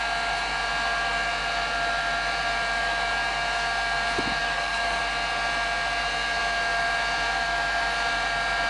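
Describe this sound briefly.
Heat gun running steadily: an even rush of air with a steady whine from its fan motor.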